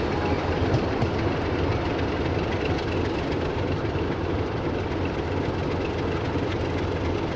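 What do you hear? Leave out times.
Pair of Electroputere LDE2100 (060-DA) diesel-electric locomotives drifting slowly up to and past the listener, a steady low engine drone that grows gradually louder as they close in.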